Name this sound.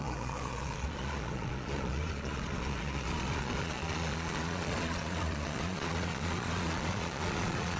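truck engine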